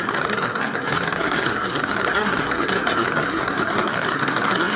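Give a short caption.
A huge stadium crowd and massed performers cheering and applauding as one continuous roar.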